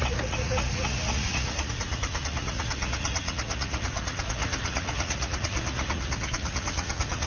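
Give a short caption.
Engine running steadily with a low hum.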